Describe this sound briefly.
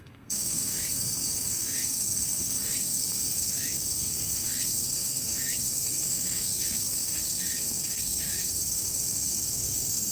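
A dense, high-pitched chorus of cicadas buzzing steadily.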